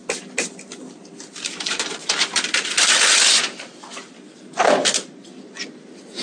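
Paper rustling and being handled, with scattered small clicks and taps, and a sharp knock about five seconds in.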